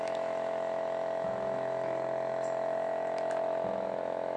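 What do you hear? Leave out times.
Vacuum sealer's pump running with a steady hum as it draws the air out of the bag.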